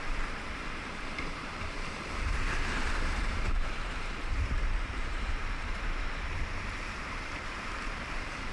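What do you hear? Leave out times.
Whitewater rapids rushing past a river kayak: a steady hiss of fast-moving water.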